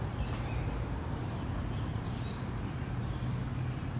Glendale Cemetery North
Recorded on Mother's Day, Sunday, May 14, 2017 at 1:50pm. It was windy, and the sound was edited lightly to remove exceptionally loud wind noise. The sound was recorded using a Zoom Q3HD Handy Video Recorder and Flip mini tripod that was set on the ground. I sat under trees in order to try to capture the rustling of leaves, which can be heard toward the end of the recording.